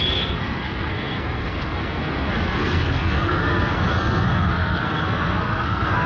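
Steady rumble of motor vehicle noise, with a brighter hiss swelling about halfway through.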